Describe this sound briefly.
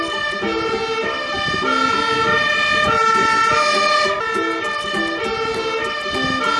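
Fire engine siren sounding continuously, its pitch switching back and forth between higher and lower notes.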